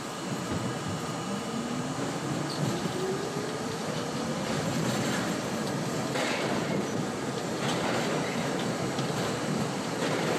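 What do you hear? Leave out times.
New York City subway train heard from inside the car, pulling out and running through the tunnel.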